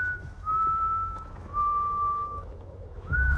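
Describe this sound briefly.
A person whistling a slow tune, a single clear note stepping and sliding between a few pitches, the later notes held longer.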